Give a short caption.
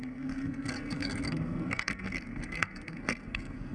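Electric scooter riding over pavement, heard from a camera mounted on it: a motor hum that rises and falls in pitch with speed, frequent rattles and knocks from the rough surface, and low wind rumble.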